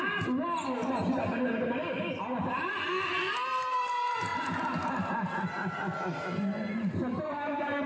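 People's voices throughout: the match commentator talking, mixed with spectators and players calling out, with no clear words.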